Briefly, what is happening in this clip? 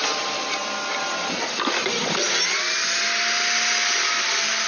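Bandsaw running and cutting through hardwood boards, the blade hum steady under the rasp of the cut.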